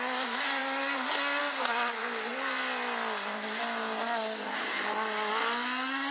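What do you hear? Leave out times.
Rally car engines at hard throttle, revving and accelerating away through the gears: the engine note climbs, drops back at each shift and climbs again.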